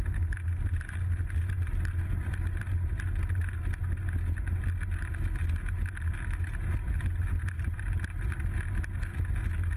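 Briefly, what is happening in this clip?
Steady low rumble of wind buffeting and road vibration picked up by a GoPro camera mounted on the seat post of a moving bicycle.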